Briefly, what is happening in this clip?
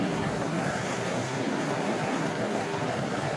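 Several demolition-derby car engines revving at once, their pitches rising and falling over one another in a continuous loud din.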